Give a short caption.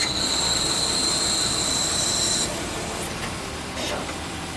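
Isuzu Forward truck's diesel engine idling steadily.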